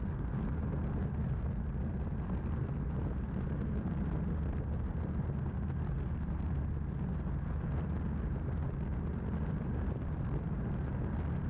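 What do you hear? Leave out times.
Steady low rumble of airflow buffeting a camera mounted under a light aircraft's wing in flight, with the aircraft's engine and propeller drone running beneath it.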